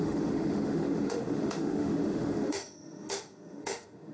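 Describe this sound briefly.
Hand hammer striking the top die of a spring fuller on hot round steel bar, fullering it.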